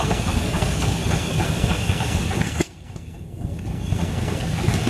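Small engine of a miniature Rumely model tractor running steadily as it drives, a pulsing low sound throughout. A hiss over it drops away suddenly about two and a half seconds in.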